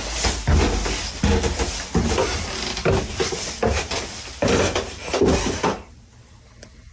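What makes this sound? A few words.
footsteps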